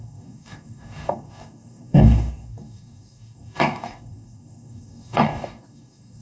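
Chef's knife chopping through an eggplant onto a cutting board: three sharp chops about a second and a half apart, the first the loudest, with a few faint knocks before them.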